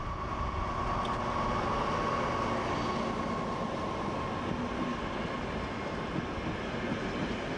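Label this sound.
diesel train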